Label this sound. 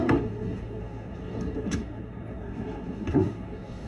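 cabinet door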